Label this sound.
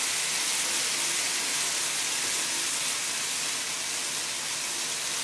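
frying food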